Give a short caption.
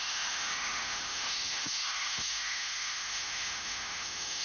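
Compressed air blasting from an air-compressor blow gun as it blows dirt out of a chainsaw: long loud hissing bursts that cut off sharply and start again several times.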